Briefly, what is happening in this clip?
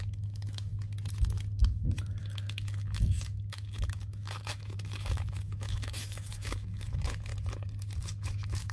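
Foil wrapper of a Donruss basketball trading-card pack crinkling in the hands and being torn open, with dense crackles and rustles throughout.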